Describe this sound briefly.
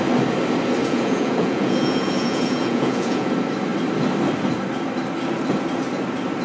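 Interior running sound of a JR West KiHa 40 diesel railcar, heard from the seat above the engine: a steady diesel engine drone mixed with rail noise.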